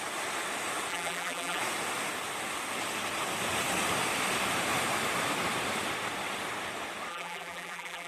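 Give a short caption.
Ocean surf.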